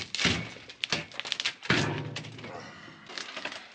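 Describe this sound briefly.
Old wooden floor of a caravan chassis being torn out by hand.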